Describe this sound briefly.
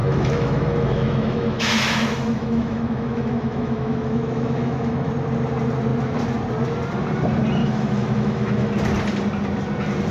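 Steady drone of a Mercedes-Benz Conecto G articulated bus underway, heard from inside the passenger cabin: the rear-mounted OM457LA six-cylinder turbodiesel and its engine cooling fan running with a few steady humming tones.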